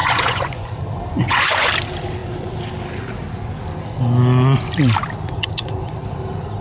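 Shallow water splashing as hands grab at fish, in two short splashes, the louder about one and a half seconds in. About four seconds in, a man gives a brief hummed voice sound that falls in pitch.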